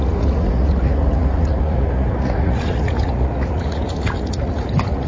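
A small dace splashing and thrashing at the water's surface as it is reeled in toward the bank on a fishing line. The splashes come in scattered bursts, mostly in the second half, over a steady low rumble.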